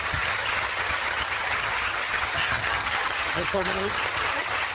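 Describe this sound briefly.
Studio audience applauding steadily, with a few voices faintly heard under the clapping.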